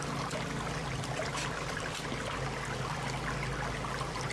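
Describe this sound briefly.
Shallow stream water trickling and running steadily over rocks, with a few sharp clicks scattered through it from a knife working open a large freshwater mussel shell.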